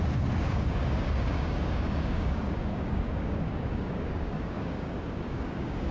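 Ocean surf breaking and washing over the boulders of a rock breakwater, a continuous rushing wash that eases slightly toward the end.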